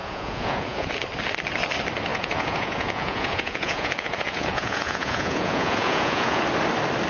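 Wind rushing over a skydiver's camera microphone high above the ground, a loud steady roar that grows louder about five and a half seconds in.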